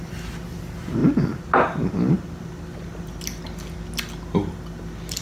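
Mouth sounds of people tasting neat bourbon: sipping, lip smacking and swallowing. About one and a half seconds in there is a short cluster with a low murmur and one sharp smack, the loudest sound. A few faint mouth clicks follow.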